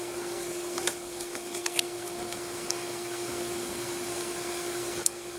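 Steady machine hum with one constant tone, over an even hiss, with a few light clicks and taps.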